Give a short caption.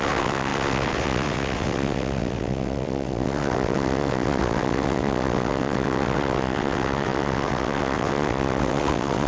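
Ocean surf: waves breaking and washing ashore in a steady rush that swells and ebbs.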